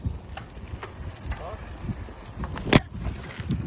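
Low, uneven rumble of wind and road noise on a bicycle's handlebar-mounted camera while riding over asphalt, with a single sharp knock about three seconds in.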